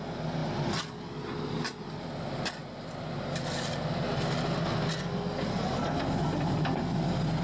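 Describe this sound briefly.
Diesel engines of a mini excavator and a wheel loader running under load, their note rising and falling with the work. Scattered knocks and scrapes come from a shovel working gravel against a concrete curb.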